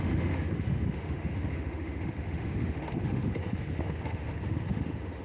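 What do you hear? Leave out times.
Motorcycle engine running steadily at low speed, heard from the rider's seat while riding along a rough dirt track.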